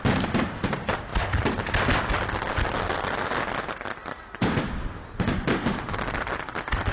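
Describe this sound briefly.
Fireworks display.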